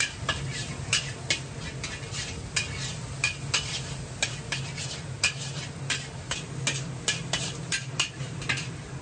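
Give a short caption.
Fried Hokkien noodles frying in a large carbon-steel wok over a steady low roar.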